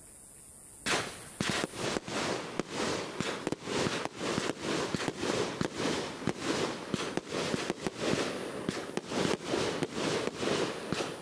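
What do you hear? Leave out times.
Aerial fireworks barrage.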